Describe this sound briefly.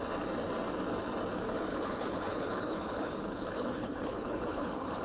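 Hand-held gas torch burning steadily, its flame played on a motorcycle wheel hub to heat it so the wheel bearing can be pulled out.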